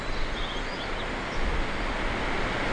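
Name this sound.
wind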